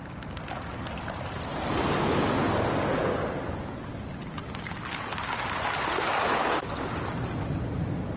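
Small waves washing onto a pebble beach, swelling twice, the second wash cutting off suddenly about seven seconds in, with faint clicking of stones.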